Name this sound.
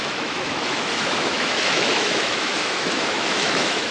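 ocean waves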